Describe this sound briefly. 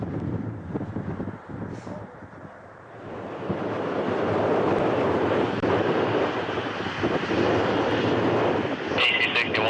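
British Airways Boeing 787 Dreamliner on short final.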